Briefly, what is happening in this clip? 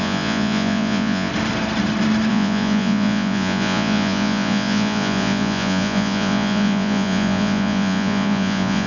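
John Deere 8600 self-propelled forage harvester chopping maize, with a Massey Ferguson tractor and trailer running alongside: a loud, steady engine and machinery drone.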